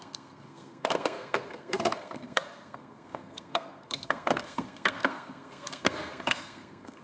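Hard plastic clicks and knocks of a Ninja Creami being assembled: the pint set into its outer bowl, the paddle lid latched on and the bowl twisted and locked into the machine. A dozen or so sharp, irregular clicks.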